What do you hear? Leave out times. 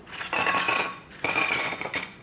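Ice cubes clattering into a stemmed glass in two loud bursts.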